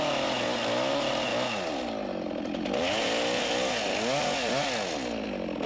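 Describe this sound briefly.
Two-stroke chainsaw running while its bar cuts and trims the face of a square notch in a log. The engine pitch rises and falls repeatedly, dropping back briefly several times as the cuts are made.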